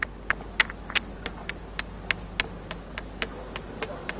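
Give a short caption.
Footsteps on a hard surface.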